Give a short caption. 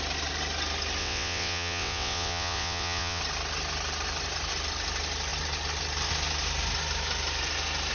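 Kia Bongo III truck's four-cylinder diesel engine idling steadily.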